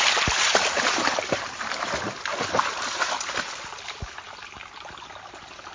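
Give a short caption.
Shallow stream trickling and burbling over rocks, with a Doberman's legs splashing through the water as it wades.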